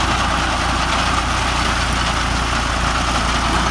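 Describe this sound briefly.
Tractor with a front-mounted reaper cutting paddy.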